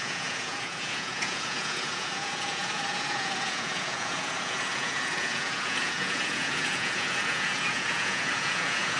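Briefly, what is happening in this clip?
Model train running on sectional track, a steady rattle and clicking of small wheels over the rail joints.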